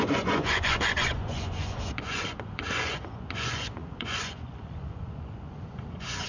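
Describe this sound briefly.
Flexible flush-cut hand saw trimming a protruding wooden dowel flush with a hardwood chair rail.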